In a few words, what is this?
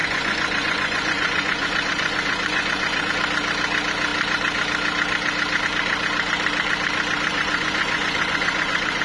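sawmill engine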